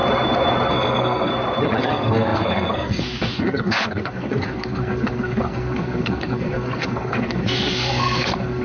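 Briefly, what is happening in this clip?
Valve seat machine spinning a single-blade radius cutter in an exhaust valve seat of a cylinder head: a steady high whine over a rough chattering cut.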